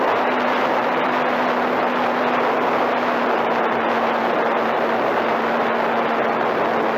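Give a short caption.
Radio-controlled model airplane's motor and propeller heard from the onboard camera.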